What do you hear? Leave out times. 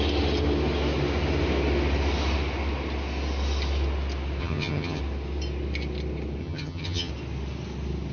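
Metal hand tools clicking and clinking against a diesel engine's rocker arms while the valve clearances are set with a ring spanner, screwdriver and feeler gauge.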